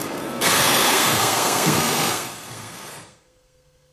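A steady rushing hiss like white noise starts about half a second in, fades, and cuts off to near silence a little over three seconds in.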